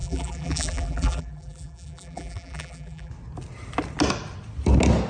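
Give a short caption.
Hand crimping pliers squeezing a ring terminal onto a wire, with small crunching clicks.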